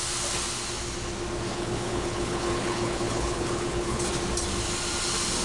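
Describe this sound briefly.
Steady factory machinery noise.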